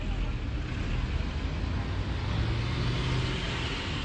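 An SUV passing close at low speed, its engine hum and tyre noise swelling towards the end, over steady street traffic noise.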